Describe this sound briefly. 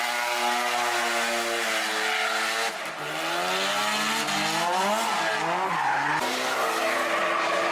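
Turbocharged Mazda RX-7 (FD3S) drift car driven hard through slides, its engine revving up and down over and over with tyres squealing and skidding.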